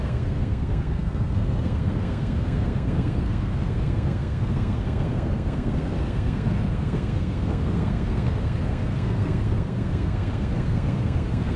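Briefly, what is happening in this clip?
Steady low rumble of wind buffeting the microphone of a moving vehicle, mixed with road noise, unchanging throughout.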